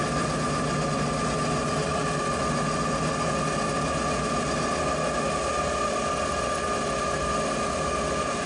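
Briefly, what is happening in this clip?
King Canada 7x12 variable-speed mini metal lathe running with a steady motor-and-gear whine while the power feed carries the tool on a light cleanup pass over an aluminium piece.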